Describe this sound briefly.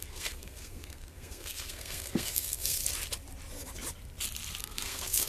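Packaging rustling and crinkling as a non-woven fabric bag is handled on bubble wrap, in irregular short rustles.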